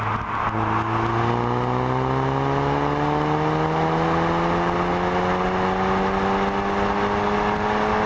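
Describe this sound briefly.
Volkswagen Golf Mk7 GTI's 2.0-litre turbocharged four-cylinder accelerating at full throttle from about 75 km/h toward top speed, heard from inside the cabin over wind and tyre noise.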